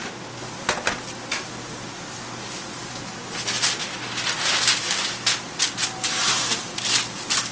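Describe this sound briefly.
Sheets of baking paper crinkling and rustling as they are folded and pressed into a metal sheet pan, in irregular crackly bursts over a low steady hum.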